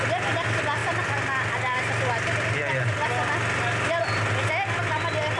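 Several people talking over one another, with a steady low motor hum running underneath.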